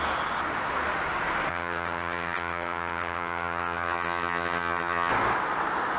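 Jet engines of a taxiing Boeing 787-9 heard from a distance: a steady rushing hiss. The sound changes abruptly near the end.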